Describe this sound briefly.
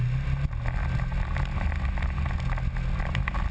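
Ranger side-by-side UTV engine running under way on a dirt trail, its pitch rising and falling as the throttle is worked.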